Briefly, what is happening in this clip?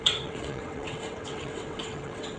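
Close-up wet eating sounds of rice and curry eaten by hand: chewing, lip smacks and squishing, heard as many small scattered clicks.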